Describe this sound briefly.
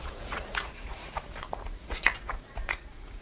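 Close-miked chewing of Indian sweets.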